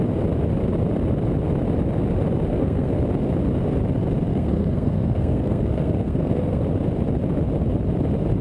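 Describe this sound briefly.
Motorcycle riding steadily at road speed, heard from a camera mounted on the bike: a loud, even rush of engine and wind noise with no changes in revs.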